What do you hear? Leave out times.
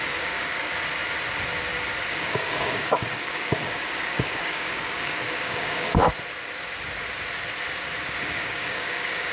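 Steady hiss with faint steady hum tones on an open audio line, broken by a handful of sharp clicks.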